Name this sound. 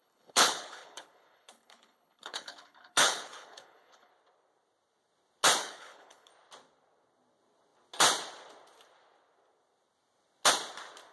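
rifle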